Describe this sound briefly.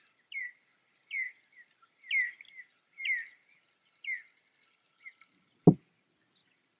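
A bird calling.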